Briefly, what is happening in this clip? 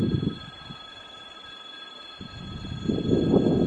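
A set of coupled VL10U and VL11 electric locomotives running light past.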